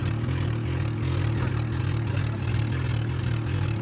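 Outrigger boat's (bangka) engine running steadily under way, with a low droning hum and a hiss of water and wind over it.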